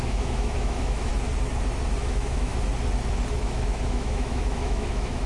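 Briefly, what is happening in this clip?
Steady low rumble heard from the open deck of the moving KMP DLN Oasis ferry: the ship's engine drone mixed with wind and sea noise.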